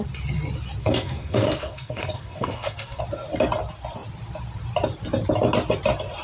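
Hands shaping raw ground beef into balls and scraping the mixture from a stainless steel bowl: irregular soft slaps and clicks of the wet meat and fingers against the metal bowl.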